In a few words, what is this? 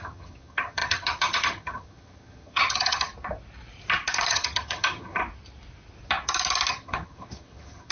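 ratchet wrench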